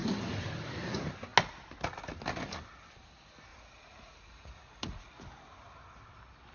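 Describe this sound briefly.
Skateboard rolling back and forth on a wooden mini ramp. The wheels rumble, swelling and fading with each pass, and sharp clacks come as the trucks and tail hit the coping at the top of the walls.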